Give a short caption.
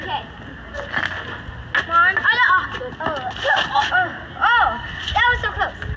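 Children's voices calling out in many short, high cries, with a few sharp clacks of street hockey sticks striking on asphalt.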